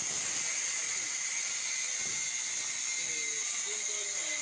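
Electric angle grinder with a cut-off disc running at a steady high whine while it cuts through steel rebar.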